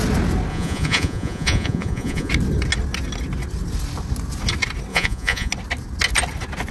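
Metal wrench clinking and clicking on the belt tensioner's 17 mm bolt as it is tightened: scattered, irregular sharp metallic clicks, a few in quick clusters.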